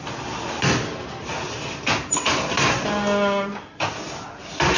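Small metal cabinet drawers being shut and pulled open, with a few sharp clicks and knocks of the drawers and their contents. The loudest knocks come near the end, as one drawer is closed and another opened.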